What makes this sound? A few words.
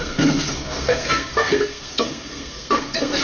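frying food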